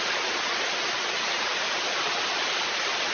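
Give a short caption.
Gas-turbine jet engine of a homemade jet truck running steadily: a loud, even exhaust rush with a thin, steady high whine on top.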